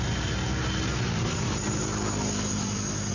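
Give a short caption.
Steady drone of a motor engine running at an even pitch.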